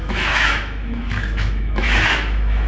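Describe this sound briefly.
Steel tile trowel scraping ready-mixed tile adhesive across a concrete wall, in about six separate spreading strokes.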